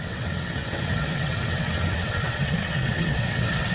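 Toilet flushing as a test of the newly replaced fill valve: water rushes out of the tank through the flush valve with a steady low rumble, while the fill valve hisses as it refills.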